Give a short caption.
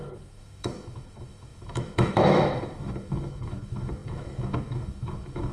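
Small screws being turned by hand with a screwdriver into a metal CPU cooler mounting bracket on a motherboard: light clicks and scrapes of the tip in the screw heads.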